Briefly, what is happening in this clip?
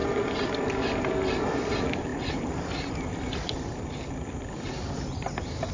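Electric bike motor whining while riding.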